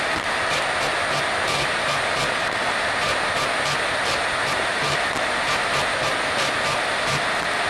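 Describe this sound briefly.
Drill press motor running steadily while a 16 mm drill bores a row of holes in a wooden board.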